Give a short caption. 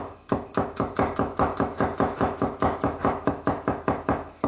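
Large kitchen knife chopping on a wooden cutting board, mincing garlic: two separate strikes.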